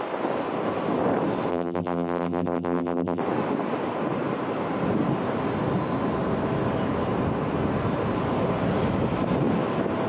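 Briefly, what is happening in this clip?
Twin turbofan engines of a Boeing 777 airliner in a low display pass, a steady, loud jet noise with a faint thin whine running through it.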